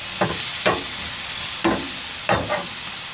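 Tomatoes and scrambled egg frying in a pan with a steady sizzle, while a slotted metal spatula scrapes and knocks against the pan about six times as the tomatoes are pressed and broken down.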